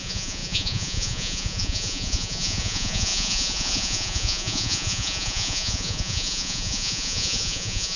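Hot oil sizzling steadily in a kadai, with small crackles, as batter-coated dumplings deep-fry.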